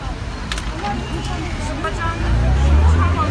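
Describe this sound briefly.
Indistinct voices of people at the roadside.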